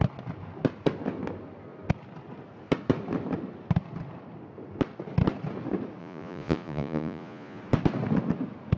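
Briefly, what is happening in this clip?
Aerial fireworks shells bursting in steady succession: a dense run of sharp bangs and crackles, with low booms rumbling between them.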